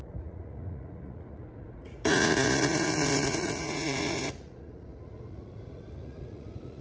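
Wire-feed (MIG) welder arc crackling in one continuous burst of a little over two seconds, which starts and stops abruptly, as a nut is plug-welded through a hole in the wall of a steel tube. Before and after the burst there is a low steady rumble.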